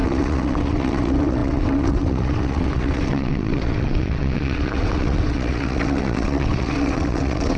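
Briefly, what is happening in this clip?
Mountain bike rolling fast along a loose gravel track: a steady crunch and hum from the tyres on the gravel, wind buffeting the microphone, and scattered clicks and rattles from stones and the bike.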